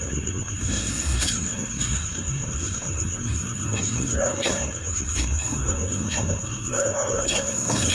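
Crickets trilling steadily in a high, fast-pulsing tone, with a few sharp clicks, the loudest about halfway through.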